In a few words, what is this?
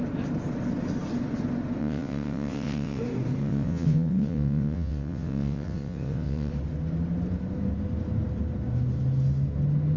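electric train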